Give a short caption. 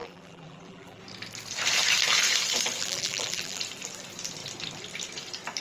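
Keema-stuffed green bell peppers deep-frying in hot oil.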